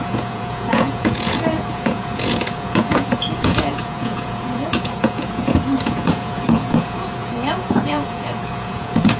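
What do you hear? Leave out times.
Ratchet wrench clicking as a bolt through a plastic wagon bed is tightened.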